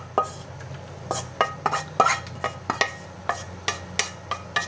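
Spatula knocking and scraping against a wok as cooked food is pushed out onto a plate: about fifteen sharp, irregular taps, each with a short ring.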